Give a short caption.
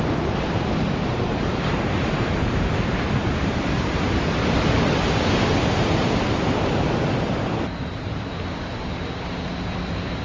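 Breaking waves and churning water in an artificial surf pool, a steady wash of noise.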